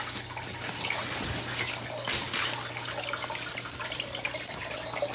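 Aquarium filter water trickling and bubbling, with small drips now and then over a steady low hum.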